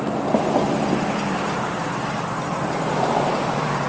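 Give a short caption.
Approaching freight train's diesel locomotives heard at a distance: a low steady rumble that grows slowly louder.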